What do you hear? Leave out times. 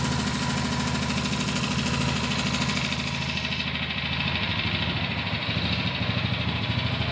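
6.5 hp single-cylinder four-stroke walk-behind-tractor engine running steadily at idle.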